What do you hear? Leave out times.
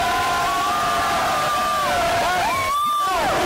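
A group of futsal players chanting and shouting together in a championship celebration, very loud, with several long high cries over the chant.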